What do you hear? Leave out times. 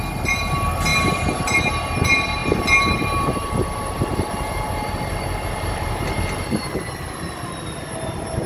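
EMD SD40E diesel locomotive rumbling along at low speed.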